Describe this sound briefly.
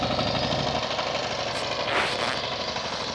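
Two-wheel power tiller's engine running steadily as it ploughs a wet paddy field.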